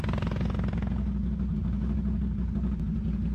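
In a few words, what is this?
ATV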